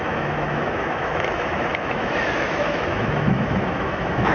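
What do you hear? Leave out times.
Loaded logging trucks driving by on a highway: heavy diesel engines running and tyre noise on the road.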